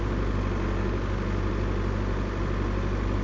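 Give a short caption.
Diesel engines of a Caterpillar 424B backhoe loader and a Massey Ferguson tractor running steadily.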